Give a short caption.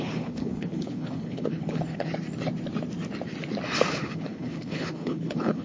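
A Doberman licking and eating raw Cornish hen from a glass bowl: many small wet clicks and smacks of tongue and jaws.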